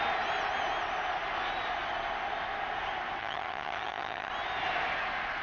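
Large football-stadium crowd making a steady din, with faint high whistles and whoops above it, swelling slightly about four and a half seconds in.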